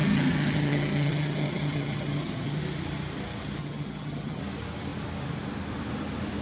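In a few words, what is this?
vehicle engine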